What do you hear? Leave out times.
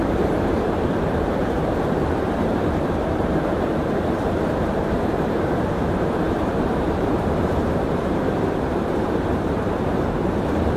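Rubber-tyred Montreal Metro train running through a tunnel, heard from inside the car.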